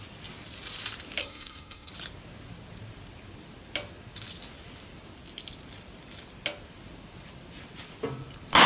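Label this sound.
whipped cream can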